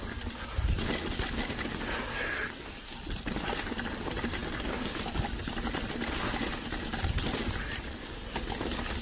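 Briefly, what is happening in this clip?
Mountain bike descending a downhill trail: tyres rumbling over gravel and rock, with the bike's chain and frame rattling and knocking throughout.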